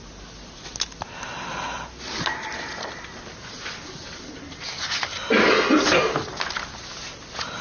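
Sheets of paper being handled and turned close to a handheld microphone, with a few light clicks, and a brief loud burst about five and a half seconds in.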